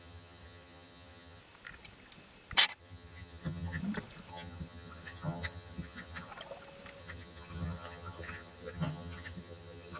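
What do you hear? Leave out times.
Underwater recording just below the surface: water sloshing and bubbling against the camera.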